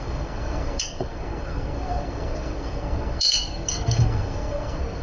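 A spoon knocking against dishes while salt is added to a clay pot: a small tap about a second in and a louder clink about three and a half seconds in.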